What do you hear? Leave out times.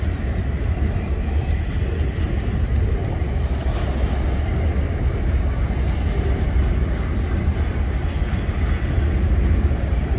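Freight train hopper wagons rolling past on steel rails: a steady heavy rumble of wheels and bogies.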